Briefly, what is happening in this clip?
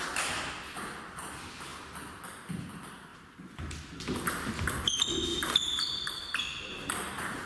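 Table tennis balls clicking off bats and tables in rallies, quick ticks in runs with short pauses between points, with a few short high squeaks here and there.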